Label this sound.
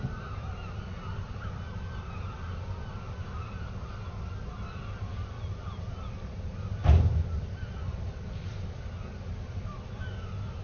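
footstep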